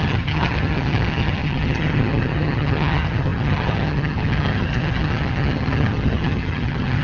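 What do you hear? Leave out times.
Wind buffeting the microphone of a camera on a moving mountain bike.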